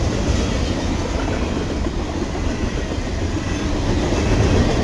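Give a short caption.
A train passing.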